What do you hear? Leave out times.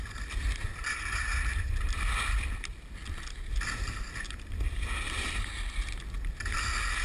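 Wind buffeting the microphone of a skier-worn camera during a downhill run.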